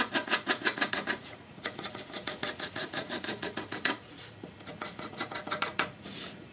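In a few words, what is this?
pencil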